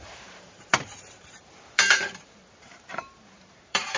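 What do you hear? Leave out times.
Camp cookware and utensils being handled: scattered clinks and knocks.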